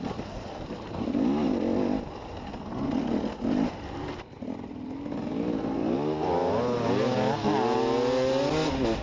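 Enduro dirt bike engine under the rider, given short bursts of throttle, then held at higher revs for about three seconds with the pitch rising and wavering before it drops back near the end.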